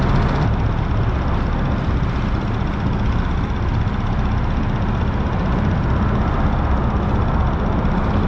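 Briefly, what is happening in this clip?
Steady low rumble of highway traffic crossing the bridge overhead.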